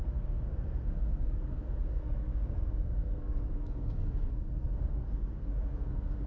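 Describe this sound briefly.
A car driving at a steady pace: a continuous low rumble of engine and tyre noise with a faint steady hum.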